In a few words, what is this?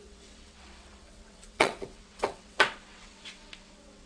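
drill press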